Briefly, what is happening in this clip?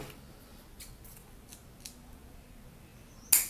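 Handling sounds: four short, sharp clicks and knocks.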